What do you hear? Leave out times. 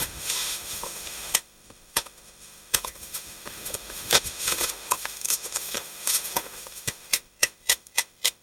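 Kitchen knife chopping ginger and lemongrass on a wooden chopping block cut from a tree trunk.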